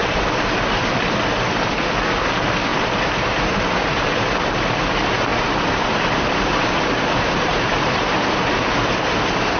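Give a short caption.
Steady rain falling during a thunderstorm, an even hiss with no thunder.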